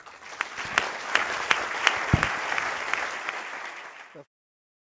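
Audience applauding, swelling over the first second, then cut off abruptly near the end.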